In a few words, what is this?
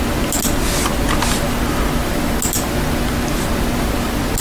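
computer mouse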